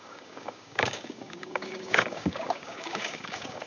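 Knocks and bumps in a small metal fishing boat: a sharp knock about a second in and two more around two seconds in.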